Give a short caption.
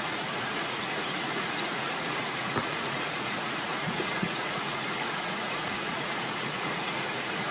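Shallow stream water flowing and rippling over rocks, a steady even rushing.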